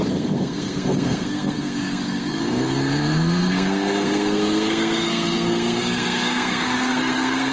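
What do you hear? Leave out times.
Mercury 650 two-stroke outboard motor running on a boat under way.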